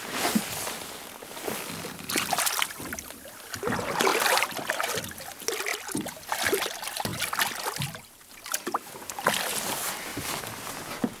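Water splashing in irregular bursts as a hooked pollack thrashes at the surface against a boat's hull and is grabbed by hand and lifted out of the water near the end.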